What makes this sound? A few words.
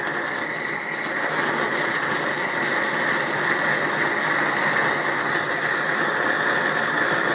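gas torch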